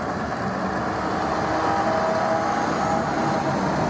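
Heavy truck pulling a box trailer driving past, with steady engine rumble and road noise growing slightly louder as it comes close.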